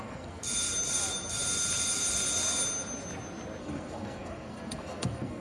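An electric bell ringing steadily for about two seconds, starting about half a second in: the show-jumping arena's judges' bell.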